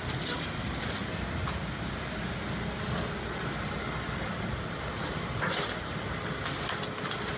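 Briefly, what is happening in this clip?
Hitachi hydraulic excavators' diesel engines running steadily while an excavator bucket breaks up a boat hull, with sharp cracks and crunches of the breaking hull scattered through, several times.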